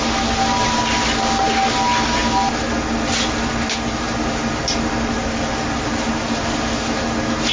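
Oil sizzling in a pan while chili oil is made, dying away about three seconds in, then a few light clinks of kitchen utensils over a steady low hum.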